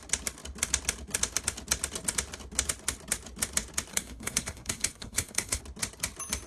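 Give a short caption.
Fairbanks Ward Deluxe Portable, a rebadged Consul 1511 manual typewriter, typed on at speed: a quick, even run of typebar strikes on a platen backed with two sheets of paper.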